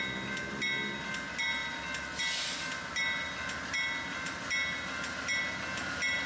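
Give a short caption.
Freight train passing at trackside, its wheels clicking over the rail joints in a regular beat, with a thin steady ringing tone above.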